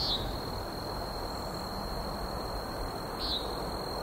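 Crickets trilling: a faint, steady, unbroken high note. Two short chirps break in, one just after the start and one near the end.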